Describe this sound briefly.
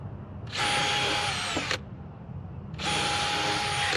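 Power drill pre-drilling holes in a rough-sawn 2x4 splice.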